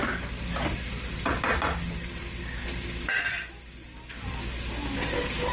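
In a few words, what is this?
can opener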